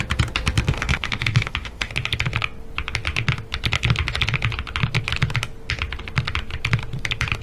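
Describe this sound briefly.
Continuous typing on a Lily58 split mechanical keyboard with Alpaca linear switches, recorded in several case setups one after another. In the stock plate case the typing sounds clicky and high-pitched; in the 3D-printed high-profile case it sounds deeper and thockier; with tape and foam mods the cases sound much alike.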